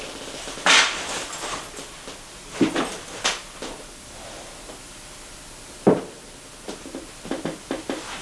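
A few scattered knocks and thuds of someone moving about a small room and handling things, the sharpest about half a second in, with others around two and a half and five and a half seconds in.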